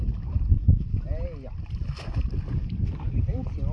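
Wind rumbling on the microphone and water moving around a small boat while a cast net is hauled in by its rope, with a knock about a second in and a brief splashy hiss about two seconds in.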